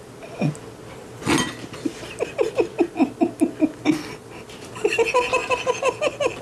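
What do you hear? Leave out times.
Two men laughing with their mouths closed.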